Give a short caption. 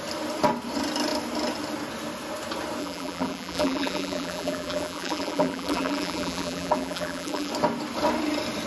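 Felder FD250 mortiser running with its square mortise chisel fitted, its chisel and bit being plunged into wood to cut a square mortise. A steady motor hum runs under the scraping of the cut, with a few sharp knocks.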